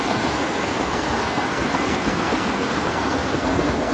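Shallow mountain stream flowing over rocks and small cascades, a steady even rush of water.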